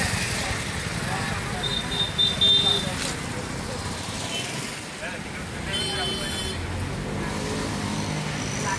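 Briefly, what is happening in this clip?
Street traffic with motorcycles going past and a few short vehicle horn toots, over indistinct voices.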